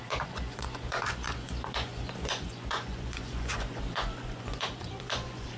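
Rubber bubbles of a square pop-it fidget toy being pressed one at a time with the fingertips, giving about a dozen sharp pops at an uneven pace, roughly two a second.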